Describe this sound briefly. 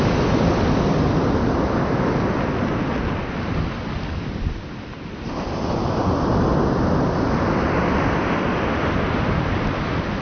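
Surf breaking on a shingle beach.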